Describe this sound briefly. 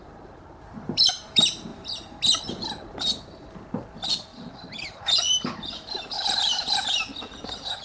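Parrots calling.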